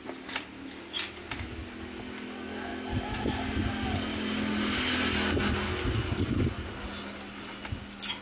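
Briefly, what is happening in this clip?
Fingers mixing rice on a steel plate, heard as faint scattered clicks and scrapes of metal.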